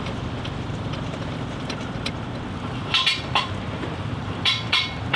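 Metal jack stand under the motorcycle's footpeg being extended and set: after a few seconds of low steady hum, about six sharp metallic clinks in two quick clusters.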